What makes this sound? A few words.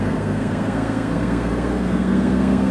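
car engine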